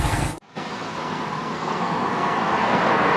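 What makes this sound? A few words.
vehicle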